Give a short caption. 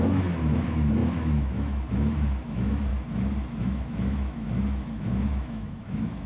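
Volkswagen Voyage's carbureted AP 1.6 four-cylinder engine being revved, loud and echoing off the enclosed garage walls.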